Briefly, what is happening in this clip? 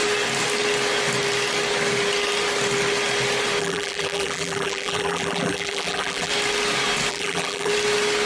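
Electric hand mixer running steadily with a constant motor whine, its wire beaters whipping a cream ice-cream mixture in a glass bowl.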